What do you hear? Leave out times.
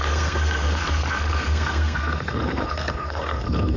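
Wind buffeting the microphone on a moving open chairlift: a steady, uneven low rumble with a noisy hiss, and a faint steady whine underneath.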